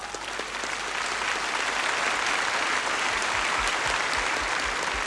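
A large crowd applauding: the clapping swells over about the first second, holds steady, then eases off near the end. A few low thuds run under it in the second half.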